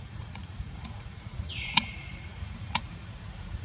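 Outdoor ambience with a steady low rumble. A short high call sounds once about two seconds in, and two sharp clicks follow about a second apart, the first the loudest.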